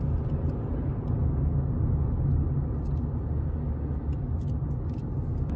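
Car driving, heard from inside the cabin: a steady low rumble of engine and tyre noise, with a few faint light ticks.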